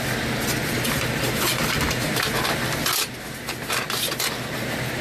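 Small metal tins and hard plastic cases clinking and clattering as a hand rummages through a metal toolbox tray. There are a handful of sharp clicks, the loudest about three seconds in.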